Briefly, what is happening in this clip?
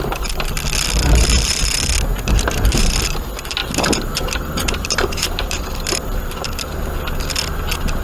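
Suzuki Grand Vitara 4WD driving slowly along a rough, rutted dirt track, heard from inside the cabin.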